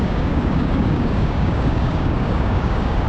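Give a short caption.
A car driving steadily, with a constant rush of road and wind noise that is heaviest in the low end and never changes in pace.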